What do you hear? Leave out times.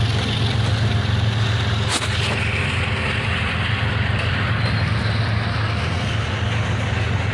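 CSX freight train passing close by.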